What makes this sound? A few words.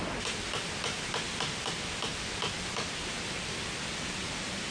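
strikes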